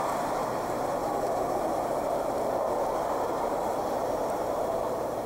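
Large audience laughing, a steady crowd noise that slowly dies down.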